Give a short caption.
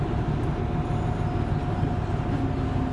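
M62 diesel locomotive's two-stroke V12 engine running under load as it hauls a freight train past, a steady heavy rumble with a high steady whine, growing louder as it approaches.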